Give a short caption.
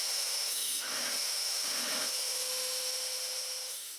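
Angle grinder with a grinding disc sharpening the cutting edge of a steel rotary mower blade: a steady high whine over a grinding hiss.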